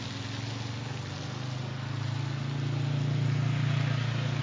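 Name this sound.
engine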